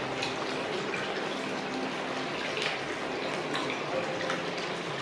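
Hot spring water pouring steadily into a bath, a continuous splashing gush.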